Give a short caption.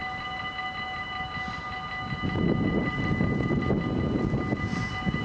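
Dutch level crossing's electric warning bells ringing continuously, a steady multi-tone ring, while the half-barriers come down to warn of an approaching train. Underneath is a gusty low rumble.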